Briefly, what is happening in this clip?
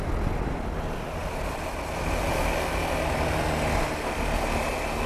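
Motorcycle engine running under way, with heavy wind rumble on the microphone.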